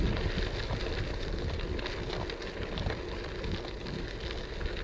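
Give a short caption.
Wind buffeting the microphone of a moving bicycle, surging in low gusts, over a steady rush of tyres rolling on a fine gravel path.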